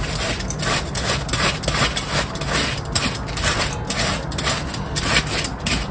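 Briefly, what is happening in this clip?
A wedge of cabbage being shredded by hand into a steel bowl.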